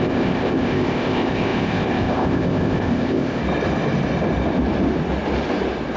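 Passenger train coaches rolling along the platform track, a steady rumble of wheels on rails.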